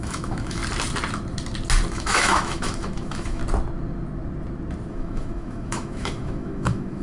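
Foil trading-card pack wrapper crinkling as it is handled and pulled open, loudest about one and a half and two and a half seconds in, followed later by a few light clicks.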